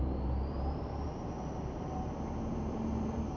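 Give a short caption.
A river boat's engine running loud and steady under way.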